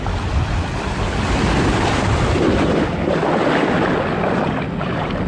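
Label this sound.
surf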